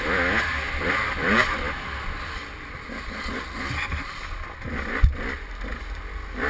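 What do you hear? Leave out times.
KTM 200 XC two-stroke single-cylinder dirt bike engine revving up and down in repeated surges as it is ridden hard, with a few sharp knocks from the bike hitting bumps.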